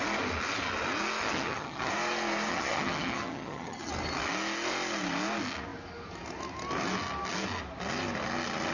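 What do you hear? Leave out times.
Monster truck's supercharged V8 engine revving hard, its pitch swinging up and down with each stab of throttle.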